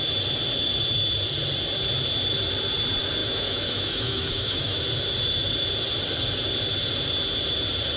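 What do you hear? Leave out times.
F/A-18's jet engines running steadily, heard from inside the cockpit: a deep continuous rumble with a thin, steady high whine above it.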